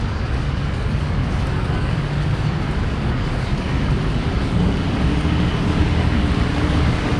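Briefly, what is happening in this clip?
Urban road traffic: a steady low rumble of motor vehicles.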